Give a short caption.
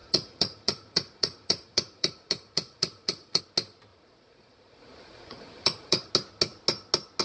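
Steel hammer giving light taps to a socket held over a washer's new motor coupler, driving the coupler onto the transmission shaft. The taps come in three runs with a metallic clink.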